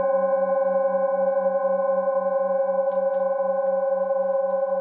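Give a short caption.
Metal singing bowl ringing on after a mallet strike: several steady tones together, the lowest pulsing evenly as it wavers, all fading very slowly.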